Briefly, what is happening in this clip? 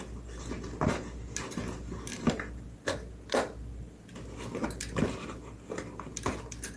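Small paper and plastic items handled by hand: irregular faint clicks, taps and rustles.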